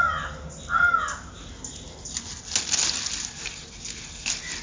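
A crow caws twice, two arched calls about a second apart at the start. These are followed by scattered crackling and snapping of leaves and stems as a goat kid browses the undergrowth.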